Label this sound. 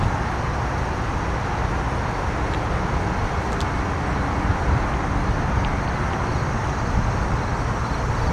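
car exhaust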